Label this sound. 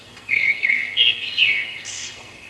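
bird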